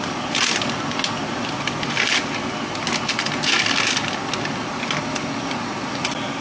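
Thin plastic packaging crinkling as packs of fresh udon noodles are handled and the noodles are tipped out of their bag: three crackling bursts in the first four seconds, the last the longest. A steady low hum runs underneath.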